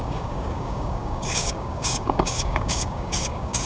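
Aerosol can of matte black spray paint spraying in a quick series of short hissing bursts, about two or three a second, beginning a little over a second in: a second coat going on.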